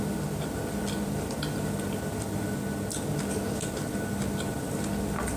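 Close-up eating sounds: scattered soft clicks and smacks as fried chicken is chewed and picked apart, over a steady low hum.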